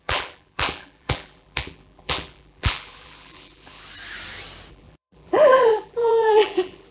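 Hands slapping on skin in a brisk massage stroke, about two slaps a second, stopping about two and a half seconds in. A soft steady hiss follows, then two short vocal sounds from a woman near the end.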